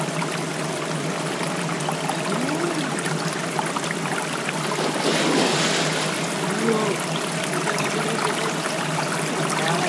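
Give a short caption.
Running water rushing steadily, as from a stream or falls.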